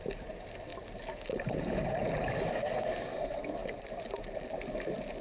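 Muffled underwater sound of scuba divers' exhaled air bubbling and gurgling, growing louder about one and a half seconds in, with a few faint clicks.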